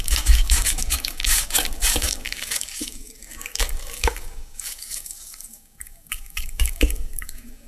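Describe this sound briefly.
A knife cutting at the joint of a raw chicken wing while the bone is twisted back and forth, giving wet crackling and tearing from the cartilage and tendons.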